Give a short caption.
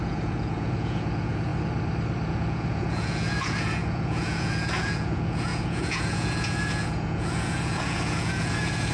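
Bucket truck's engine running steadily.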